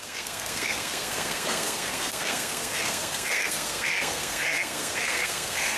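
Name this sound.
duck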